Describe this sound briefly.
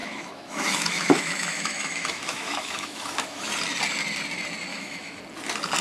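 Pull-back toy train of the DR2000 railcar: a run of small plastic clicks.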